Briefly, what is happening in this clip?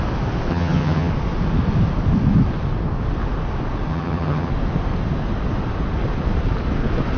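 Wind buffeting the camera microphone as it moves along with a slow-rolling electric unicycle, over a steady low rumble of tyre and street noise.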